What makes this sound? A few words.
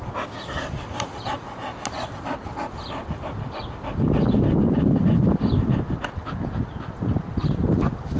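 dog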